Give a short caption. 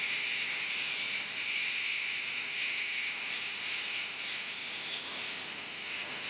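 A steady, high-pitched hiss that stays even throughout, with no speech.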